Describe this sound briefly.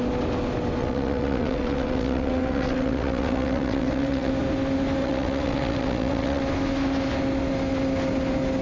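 Sport motorcycle engine cruising at highway speed with rushing wind noise.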